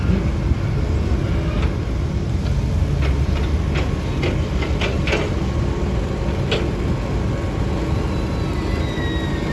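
Single-drum road roller running: a steady low diesel rumble, with several sharp clicks in the middle.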